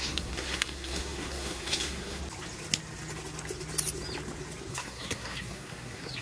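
Outdoor ambience with small birds giving short high chirps that fall in pitch, four or so in the second half, over scattered light clicks and taps. A low hum stops about a third of the way in.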